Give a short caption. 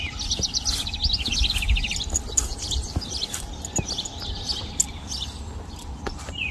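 Songbirds calling in short chirps.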